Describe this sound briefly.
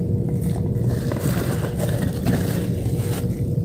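Hands scraping and rustling while handling a plastic rodent bait station and its bait, over a steady low hum.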